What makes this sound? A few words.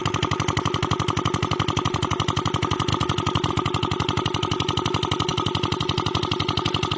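water pump engine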